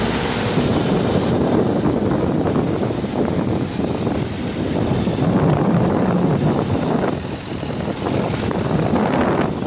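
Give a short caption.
City road traffic heard from a moving vehicle, with wind rushing on the microphone.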